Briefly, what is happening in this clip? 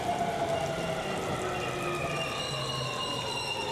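Electric train running by on the tracks, its motor whine slowly falling in pitch throughout.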